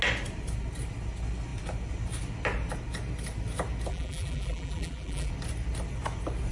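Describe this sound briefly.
Chef's knife mincing garlic on a wooden cutting board.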